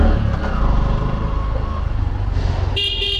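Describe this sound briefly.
Low road and traffic rumble.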